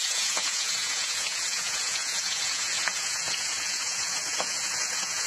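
Chicken legs sizzling in hot oil in a frying pan: a steady hiss with a few small pops of spattering oil. It cuts off suddenly near the end.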